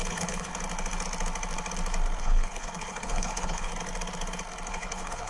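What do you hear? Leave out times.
1999 Kawasaki KDX220R two-stroke single-cylinder dirt bike engine running under riding, rising and falling with the throttle.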